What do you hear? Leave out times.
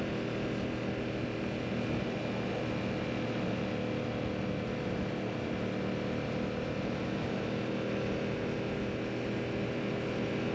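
2022 Yamaha MT-07's parallel-twin engine running under way at a steady, nearly constant engine speed.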